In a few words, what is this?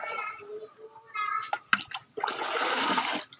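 pouring liquid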